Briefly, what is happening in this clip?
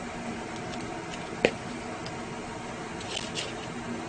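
A few light crinkles and clicks as an epoxy putty stick is pulled from its tube and handled in its plastic wrapper.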